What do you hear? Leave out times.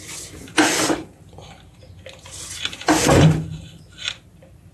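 Hands-on handling sounds as a motorcycle's drive chain is oiled and the rear wheel is turned by hand.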